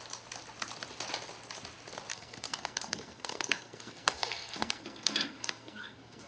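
Scattered, irregular clicks and taps in a small room over a steady low hum, with paper being handled and a few shuffling steps.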